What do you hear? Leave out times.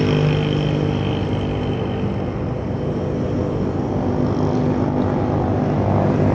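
Motor vehicle engines running, their pitch and loudness rising and falling as traffic passes.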